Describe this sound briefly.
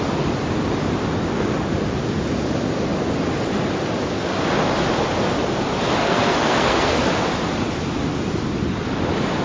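Sea surf breaking on a beach: a steady wash of waves with several louder surges.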